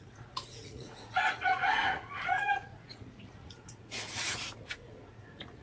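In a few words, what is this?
rooster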